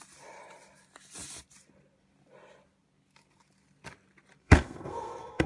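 Rustling and handling noise as a disposable face mask and blue plastic gloves are pulled off, with a sudden loud bump and rustle about four and a half seconds in.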